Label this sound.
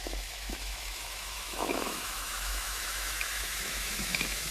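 soda pouring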